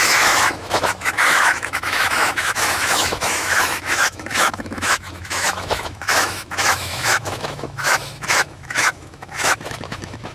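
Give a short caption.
A hand concrete edger scraping back and forth along the edge of a setting concrete slab in a run of rubbing strokes.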